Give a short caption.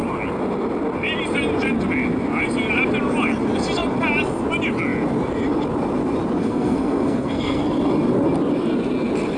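KAI T-50 jet trainers' single F404 turbofan engines heard from the ground during an aerobatic display.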